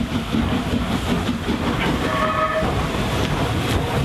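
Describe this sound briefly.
Schools class three-cylinder 4-4-0 steam locomotive no. 925 and its coaches running tender-first and passing close by, a fast steady chatter of exhaust beats and wheels on rail joints. A few drawn-out high tones sound over it.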